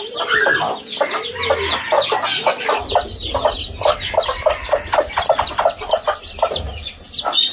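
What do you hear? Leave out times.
Newly hatched chicks peeping in quick, repeated high chirps, with a hen clucking among them.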